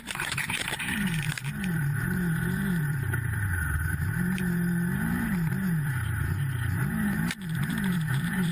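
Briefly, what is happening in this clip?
Turbocharged Yamaha snowmobile engine revving up and down again and again as the throttle is worked in deep snow.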